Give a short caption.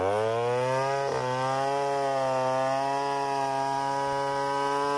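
Stihl 070 chainsaw, a big single-cylinder two-stroke, ripping a log lengthwise at full throttle.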